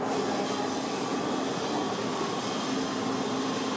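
A CTA Blue Line train of 1981 Budd 2600-series rapid transit cars pulling into an underground station: a steady rush of running noise with a hiss that grows brighter about a third of a second in, as the cars draw close along the platform.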